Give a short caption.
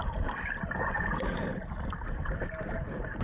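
Muffled water sloshing and bubbling heard by a camera held underwater, with many small knocks and bumps against its case.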